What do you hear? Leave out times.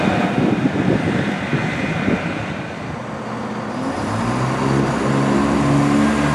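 A Class 153 diesel multiple unit moves off and passes close by, with the wheels and diesel engine loudest as it goes past.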